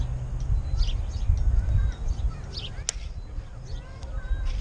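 Small birds chirping with short repeated calls over a low rumble, and a single sharp click about three seconds in.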